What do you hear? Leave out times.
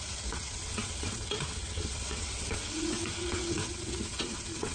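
Food frying in a non-stick pan.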